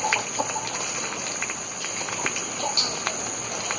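Ducklings pecking at a watermelon rind: soft, scattered wet clicks of their bills on the rind, with a faint bird call now and then.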